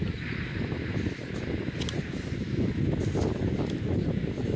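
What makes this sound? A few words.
wind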